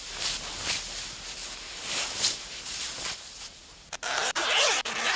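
Fabric rustling as a blue Superman costume is pulled on over the shoulders. About three and a half seconds in comes a louder zip lasting about a second, as the costume's front zipper is pulled up.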